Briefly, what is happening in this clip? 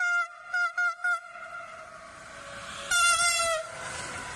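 Siemens Vectron electric locomotive sounding its horn: five short toots in quick succession.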